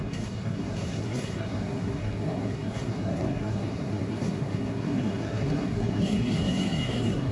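Steady low mechanical rumble, with a faint steady whine joining about a second in and a brief high-pitched trill about six seconds in.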